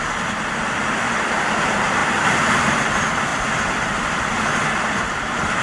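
Steady rushing hiss of a fast downhill run on snow at about 35 mph, the skis sliding over the snow with air rushing past the microphone. It swells a little about two seconds in.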